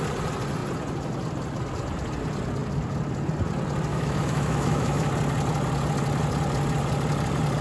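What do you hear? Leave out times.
Freightliner M2 106 truck engine idling steadily, heard close at the open engine bay.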